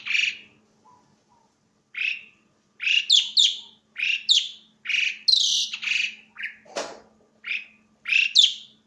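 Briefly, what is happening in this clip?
Asian pied starling (jalak suren) calling loud and shrill.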